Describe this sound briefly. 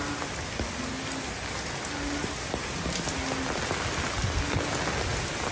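Heavy typhoon rain pouring onto banana and bamboo foliage: a steady hiss with scattered close drops ticking.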